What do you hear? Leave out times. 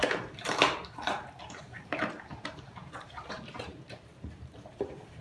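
Doberman eating raw food from a stainless-steel bowl: irregular chomping and crunching bites, with the metal bowl knocking now and then.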